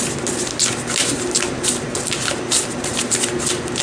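A deck of oracle cards being shuffled by hand: a faint run of quick, uneven card snaps and slaps, several a second.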